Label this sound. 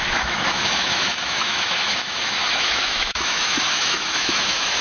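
hiss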